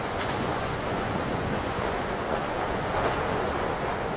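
Lava fountains erupting from a volcanic fissure, a steady rushing rumble without a break.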